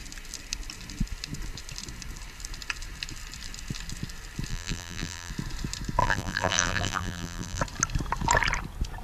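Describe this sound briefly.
Underwater camera audio of a diver swimming over a reef.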